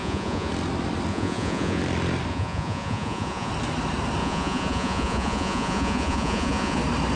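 Diesel locomotive engine running with a steady low drone, growing louder over the second half.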